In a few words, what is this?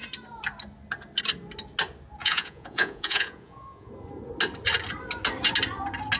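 wrench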